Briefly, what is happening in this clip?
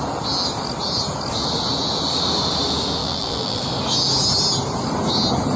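Insects singing.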